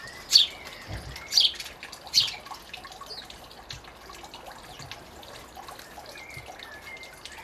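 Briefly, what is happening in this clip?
A thin stream of water trickling from a rock lip into a shallow stone garden pool.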